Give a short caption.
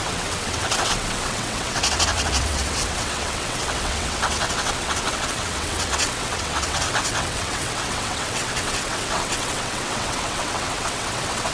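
Fine-tip pen scratching on paper in short, irregular strokes, over a steady hiss and a low hum.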